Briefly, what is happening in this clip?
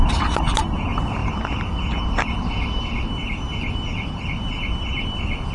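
Car alarm sounding.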